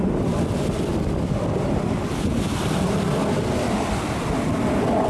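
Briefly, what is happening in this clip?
Distant jet aircraft engine noise, a steady rumble that swells and eases slowly, mixed with wind on the microphone.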